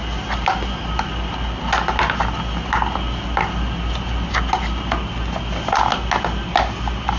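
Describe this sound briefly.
Hard plastic dust cover clicking and tapping against a gaming chair's metal recline bracket as it is pressed and shifted, irregular sharp clicks from a cover that will not snap into place. A steady low hum runs underneath.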